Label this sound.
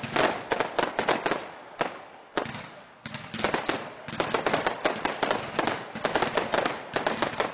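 firework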